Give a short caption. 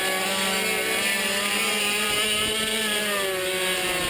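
Minibike engine heard onboard at racing pace, its pitch climbing as it revs out along the straights and falling as the rider slows for each corner, over and over. A few brief drops in the sound come where the throttle is shut.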